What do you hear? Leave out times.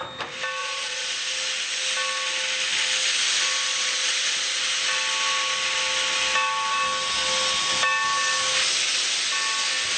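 Mikado-type steam locomotive hissing off steam.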